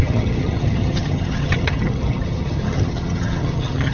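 Mountain bike riding up an unpaved gravel road, with a steady low rumble and scattered clicks and rattles from the tyres and bike on loose stones.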